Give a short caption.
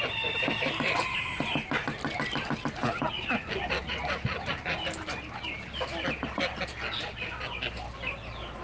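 Farmyard poultry calling: a busy, continuous run of short repeated calls.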